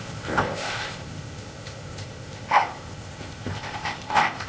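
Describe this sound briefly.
Scattered light clicks and taps over a steady low hum, a few sharper clicks standing out; the last of them comes as a cat rises up with its front paws on the dresser beside a plastic hamster cage.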